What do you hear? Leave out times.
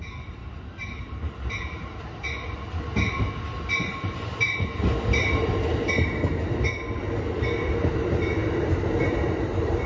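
Amtrak Pacific Surfliner bilevel train pulling into the station.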